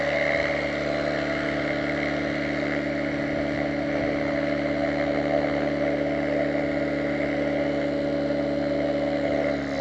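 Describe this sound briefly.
Align T-Rex 600EFL Pro electric RC helicopter in flight: a steady whine of several tones from its motor, gears and rotor.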